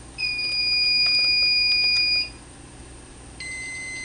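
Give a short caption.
Fire-Lite MS-9600UDLS fire alarm panel's piezo sounder beeping as the system resets.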